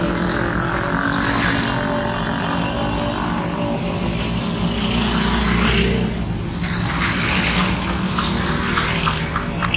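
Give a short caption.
Street traffic: small motorcycle and motorcycle-rickshaw engines running and passing close, over a steady low engine drone.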